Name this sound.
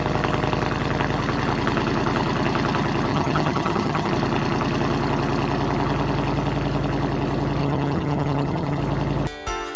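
car engine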